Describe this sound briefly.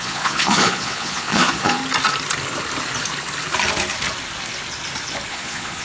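Water trickling steadily.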